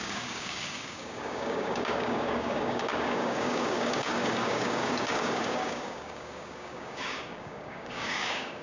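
Fried dough twists pour out of a metal bowl onto a heap with a dry hissing clatter. Then a dough-sheet cutting machine runs with a steady hum, and four sharp knocks come about a second apart. Near the end two soft brief rustles are heard as dough is handled.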